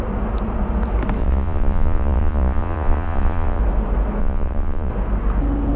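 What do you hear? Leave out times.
Forte 250-cka motorcycle under way: steady engine and road rumble mixed with wind noise.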